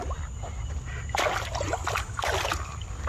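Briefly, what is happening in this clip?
Fish striking a topwater lure at the water surface.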